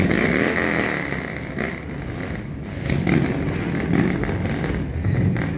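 Engines of passing vehicles running, a steady motor rumble.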